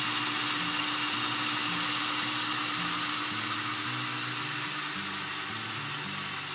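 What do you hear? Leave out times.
Three cordless-drill motors of a homemade lapidary sphere machine running together, a steady whir with a faint high whine.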